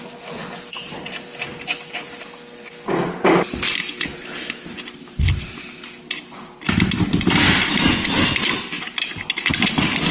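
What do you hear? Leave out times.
Cordless power driver spinning lug nuts onto an ATV wheel in about five short bursts.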